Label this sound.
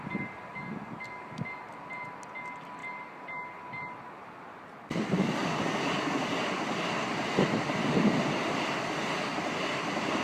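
crossing bell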